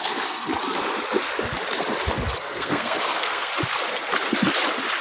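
Steady rushing of a shallow stream's water, with irregular soft thumps of footsteps as people wade and walk along the bank.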